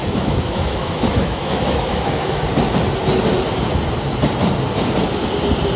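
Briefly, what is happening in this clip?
JR Chuo-Sobu Line local commuter train pulling into the platform and braking to a stop. It comes in with a few sharp knocks from the wheels over the rails.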